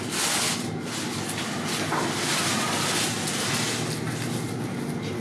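Cut flower stems and leaves rustling and brushing as they are handled and set into a vase: a short sharp rustle about half a second in and a longer soft one in the middle, over a steady low hum.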